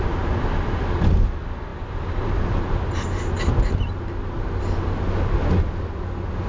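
Cabin noise of a car cruising at highway speed: a steady low rumble of tyres and engine, with a few brief clicks about halfway through.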